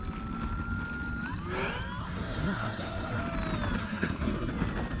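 Electric motor and propeller of an Arrows 1100mm RC Corsair whining in flight. The pitch holds steady, rises sharply about one and a half seconds in, then slowly falls over the following seconds.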